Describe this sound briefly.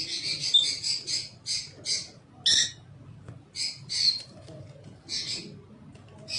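Small pet parrots chirping in rapid clusters of short, high chirps while squabbling over a toy ring.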